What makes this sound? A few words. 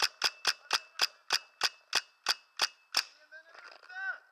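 paintball gun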